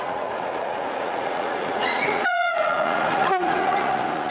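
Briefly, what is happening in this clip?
Train horns sounding over the rumble of a passing freight train.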